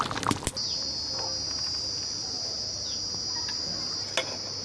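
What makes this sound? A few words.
boiling curry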